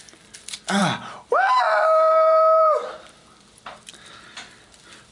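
A man's voice gives a short grunt, then a long, loud yell held on one high pitch for about a second and a half, a cry of exaggerated distress over fingers stuck in woven finger traps.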